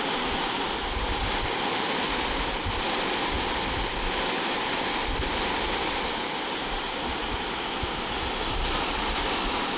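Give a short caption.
Shallow river rushing over a rocky riffle, a steady wash of water that swells and eases. Now and then a gust of wind buffets the microphone with a low rumble.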